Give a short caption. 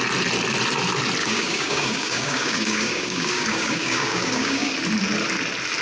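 Homemade hand blender with a 12 V DC motor running in a pot of soaked dal, its blade churning the wet batter with a steady liquid swishing.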